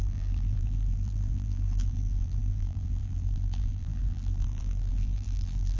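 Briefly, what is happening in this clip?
Steady low rumble throughout.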